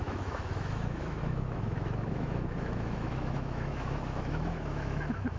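Motorcycle engine running steadily as the bike rides through a shallow stream, the front wheel splashing and churning water, with wind on the microphone.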